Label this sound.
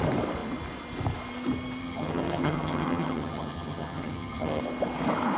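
boat hull water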